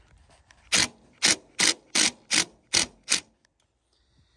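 Cordless DeWalt impact driver driving a screw into a steel bracket in seven short bursts, about three a second, then stopping. The screw is one of the kit's supplied screws, which breaks off.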